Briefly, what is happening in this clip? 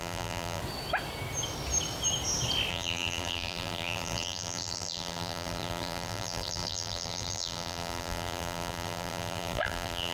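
Wild turkey calling: a run of about ten quick yelps.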